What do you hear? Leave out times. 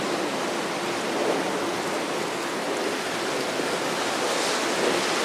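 Wind and choppy sea: a steady rushing noise.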